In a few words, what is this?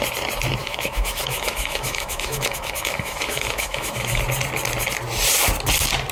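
eraser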